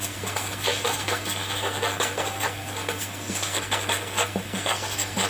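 Pen writing on paper: faint, irregular scratching strokes, over a steady low hum.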